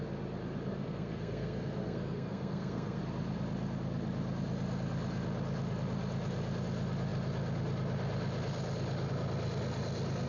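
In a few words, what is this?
freight locomotive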